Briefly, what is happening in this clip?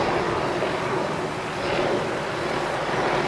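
Small helicopter flying low overhead: the rotor chop and engine run as one steady drone.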